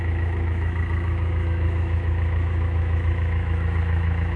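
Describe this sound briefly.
Diesel engine of a Schwing Stetter SLM 4000 self-loading concrete mixer running steadily at idle, heard from inside the cab: a deep even hum with a steady high whine over it.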